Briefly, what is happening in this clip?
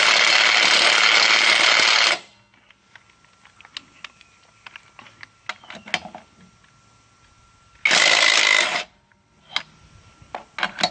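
Brushless 20 V AutoJare cordless 1/2-inch impact wrench hammering lug nuts back onto a steel wheel, in six loud bursts.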